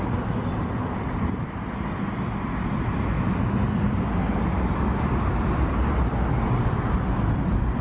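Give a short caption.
Jet airliner's engines at takeoff power: a loud, steady rumbling roar as the aircraft rolls down the runway and climbs away.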